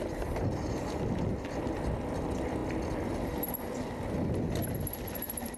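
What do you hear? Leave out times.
Wind buffeting the camera microphone on a moving bicycle: a loud, unbroken low rumble.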